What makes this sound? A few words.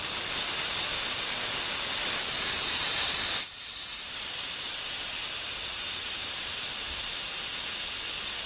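air compressor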